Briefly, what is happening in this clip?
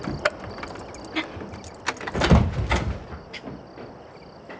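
Metal door handle and lock being worked: a run of sharp clicks and rattles.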